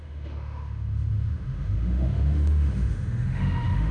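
A car engine running at low revs, a steady low rumble that grows louder over the first two or three seconds, with faint voices in the background.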